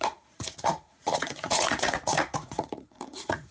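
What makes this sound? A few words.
stacking cups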